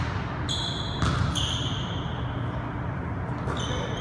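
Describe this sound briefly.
Basketball dribbled on a hardwood gym floor in uneven bounces.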